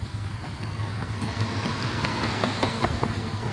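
Approaching freight train: a steady low rumble of diesel locomotives with a hiss that builds toward the middle, and a run of clicks about two to three seconds in.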